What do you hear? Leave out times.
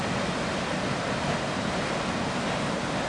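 Whitewater of a mountain stream rushing over and around boulders, a steady, unbroken rush of water.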